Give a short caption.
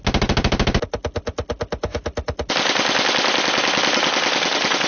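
Full-auto fire from a string of different machine guns and automatic rifles, in sustained rapid bursts.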